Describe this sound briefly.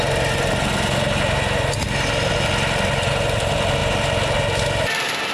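TYM 754 tractor's diesel engine running under load while its front-mounted Lane Shark hydraulic brush cutter spins, chewing through dry grass. A steady mechanical drone.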